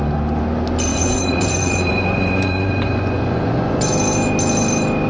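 Mobile phone ringing in a bell-like double-ring pattern, two rings twice, over the steady low drone of a Volkswagen camper van's engine running.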